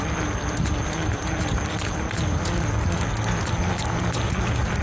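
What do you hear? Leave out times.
Low rumble with scattered rattling clicks: riding and handling noise from a phone camera carried on a moving bicycle, with a faint wavering hum underneath.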